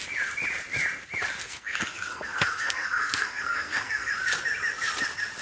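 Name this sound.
bird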